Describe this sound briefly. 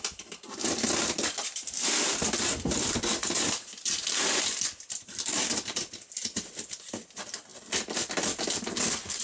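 Packing tape being torn off a cardboard box and the cardboard flaps handled: an irregular string of crackling, tearing and rustling sounds with short pauses.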